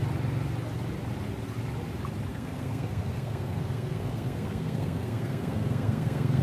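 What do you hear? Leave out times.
Street ambience.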